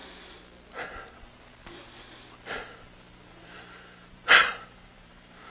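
A man breathing hard between sentences, a handful of short breaths, the sharpest a loud exhale about four and a half seconds in, over a faint low electrical hum.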